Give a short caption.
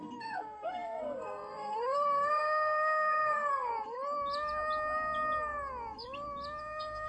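An animal's drawn-out pitched calls.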